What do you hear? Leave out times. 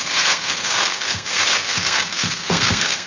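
A few light knocks of utensils.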